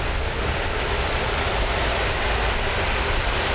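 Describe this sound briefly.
Jet engines of an Airbus A380 airliner rolling along the runway: a loud, steady rumble and roar without breaks.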